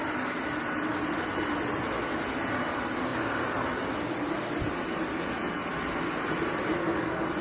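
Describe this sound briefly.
Vorwerk Kobold VK7 cordless stick vacuum running across a hard floor.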